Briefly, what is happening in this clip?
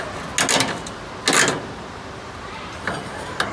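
A socket ratchet clicking and knocking in a few short, separate bursts as it snugs down a burner screw inside a gas grill's steel firebox.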